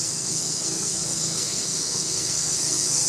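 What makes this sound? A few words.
insects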